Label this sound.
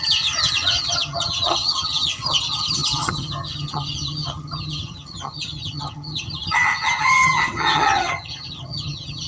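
rooster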